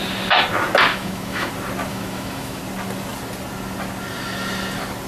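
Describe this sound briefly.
A few short knocks and clicks as the Astatic D-104 desk microphone and the handheld radio are handled and the mic is set down on the desk.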